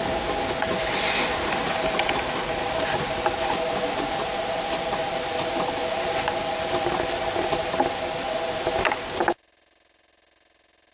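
A steady machine hum with a few scattered soft clicks, the loudest a quick cluster just before the sound cuts off abruptly to silence.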